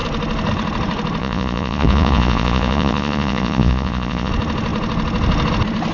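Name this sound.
outboard motor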